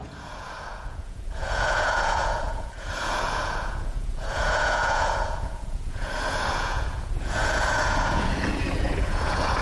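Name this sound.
breathing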